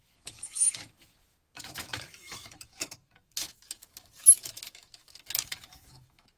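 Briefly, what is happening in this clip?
Closet hangers being pushed and slid along a closet rod, metal scraping and clinking in a quick, irregular run of short clicks and scrapes.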